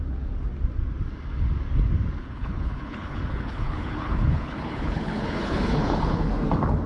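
A vehicle passing on the street, its noise swelling to a peak about five and a half to six and a half seconds in and then easing off, over a low uneven rumble of wind on the microphone.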